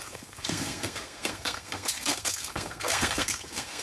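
Water splashing and dripping in an ice-fishing hole as a small northern pike is held by hand over the water and let go, in irregular splashes with the loudest at the end.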